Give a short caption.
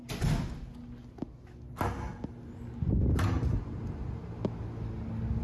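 Doors being pushed open and swinging shut: a run of sharp clunks and knocks from latches and a metal pull handle.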